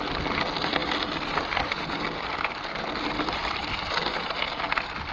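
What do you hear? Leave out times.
Mountain bike tyres rolling over a gravel trail.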